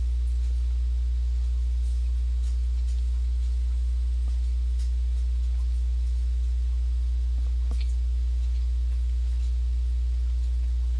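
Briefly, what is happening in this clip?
Steady low electrical hum throughout.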